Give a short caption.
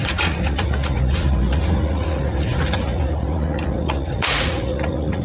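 Acer Z1402 laptop's plastic case being handled and set down on a table: a scatter of sharp clicks and knocks.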